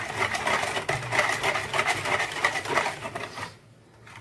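Metal wire balloon whisk beating a cocoa and sugar mixture in a plastic bowl, a fast, even run of strokes that stops about three-quarters of the way through.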